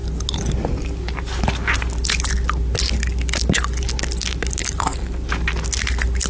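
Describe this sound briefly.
Close-miked ASMR mouth sounds.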